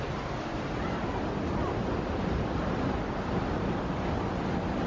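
Steady rush of churning water on a river rapids ride.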